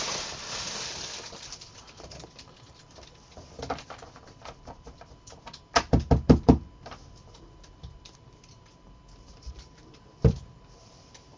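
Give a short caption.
Trading-card packs and cards being handled on a tabletop.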